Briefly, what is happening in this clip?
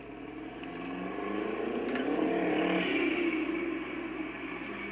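Twin-engine Renault Clio 16v driving on the runway.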